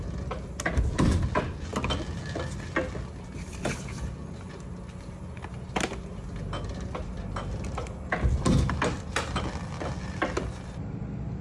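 Stiff printed paper cards being handled and laid one by one onto a stack on a wooden workbench: irregular light paper taps and clicks, with two sharper knocks about a second in and about eight and a half seconds in. A steady low hum runs underneath.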